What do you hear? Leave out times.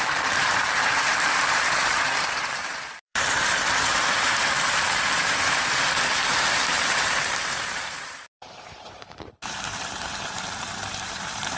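Rice simmering in broth in a frying pan over high heat, with a steady bubbling sizzle.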